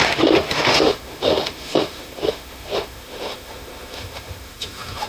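A cluster of puffed freeze-dried rainbow candy being bitten and chewed. It starts with dense, loud crunching, then single crunches come about every half second and grow fainter as the candy breaks down.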